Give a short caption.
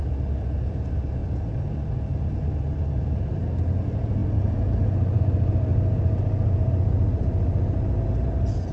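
Heavy diesel truck running while driving, a steady low rumble.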